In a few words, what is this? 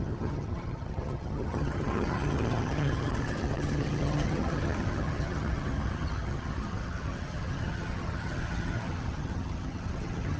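road traffic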